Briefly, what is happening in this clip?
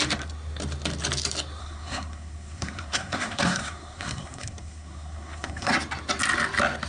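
Rock specimens clicking and clacking against one another as they are picked up and set down, in irregular clusters of sharp knocks, over a faint low hum.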